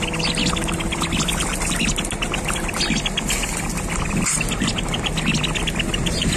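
Feral pigeons cooing in short low tones that come and go, over rapid light clicking and crunching on gravel, with one sharper click about four and a half seconds in.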